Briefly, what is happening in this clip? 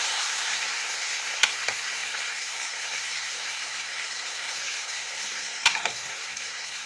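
Bean seeds and potatoes sizzling in spiced oil in a karahi, a steady sizzle that slowly softens.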